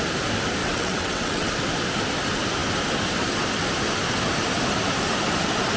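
Amicalola Falls, a waterfall, giving a steady, loud rush of falling water that cuts in suddenly just after the start.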